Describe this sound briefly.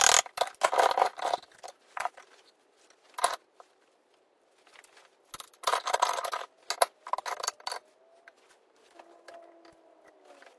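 Metal parts of a Type 9 gearbox clinking, rattling and scraping as it is taken apart by hand.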